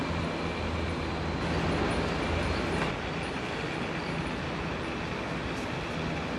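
Steady low hum and rumble of an aerial ropeway running, its gondola and haul cable moving. It is slightly louder for a second or so just before three seconds in.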